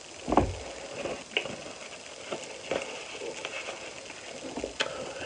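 Small handling sounds while face scrub is rubbed in by hand: a dull thump just under half a second in, then scattered light taps and clicks.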